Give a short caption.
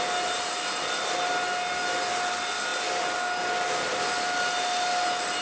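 Alfawise AR182BLDC cordless stick vacuum running steadily with its powered brush head on a tiled floor, sucking up scattered rice: a constant high motor whine over the rush of air.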